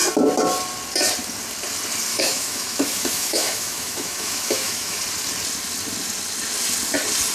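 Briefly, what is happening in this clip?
Metal spatula stirring and scraping tomatoes, onions and spices frying in oil in a metal wok.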